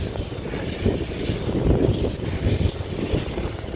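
Wind buffeting the camera's microphone: an irregular low rumble.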